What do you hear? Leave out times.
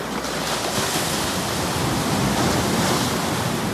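Sea waves breaking and washing over shoreline rocks.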